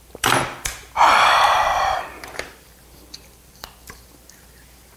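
A loud, breathy, satisfied "ahh" exhale lasting about a second, right after a swallow of makgeolli, preceded by two short smacks or clicks. Faint clicks of whelk shells being handled follow.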